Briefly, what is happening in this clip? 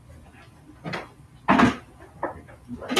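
Stacked communion trays being handled and set down, giving a few short clattering knocks.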